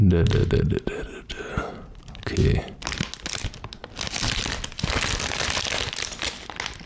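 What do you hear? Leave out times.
A plastic chocolate-bar multipack bag being torn open and crinkled by hand, in spells of crackling with short pauses between them.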